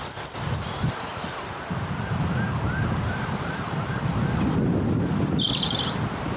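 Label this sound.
robin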